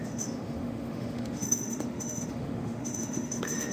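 Small bell inside a cat's toy mouse on a string jingling faintly in short, irregular bursts as a cat bats and paws at the toy.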